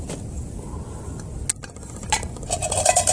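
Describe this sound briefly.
Metal canteen cup and camp gear being handled.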